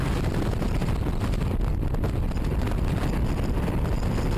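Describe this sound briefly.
Car driving at road speed: a loud, steady rush of wind buffeting the microphone over tyre and engine noise.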